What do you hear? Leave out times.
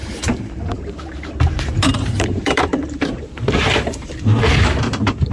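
Irregular knocks and clunks on an aluminium dinghy's hull as a crab pot rope is hauled in by hand, over a low steady rumble.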